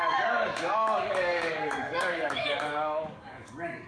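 Excited high-pitched calling from a handler cheering on a dog, mixed with a quick string of hand claps at about three to four a second that stops a little before the end.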